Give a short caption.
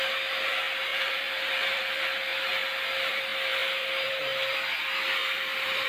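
Electric ULV cold fogger starting up.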